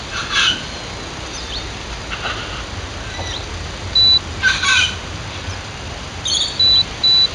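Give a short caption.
Birds chirping and calling over faint outdoor background noise.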